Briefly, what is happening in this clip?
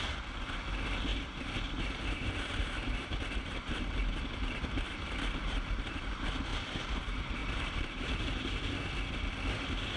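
Kawasaki Ninja 650 parallel-twin motorcycle cruising steadily at freeway speed: a dense rush of wind and road noise over the rider-mounted microphone, with the engine's steady running underneath.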